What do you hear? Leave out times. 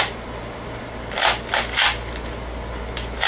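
Plastic 3x3 speedcube being turned fast in a timed solve: irregular flurries of sharp clicks and clacks as the layers snap round.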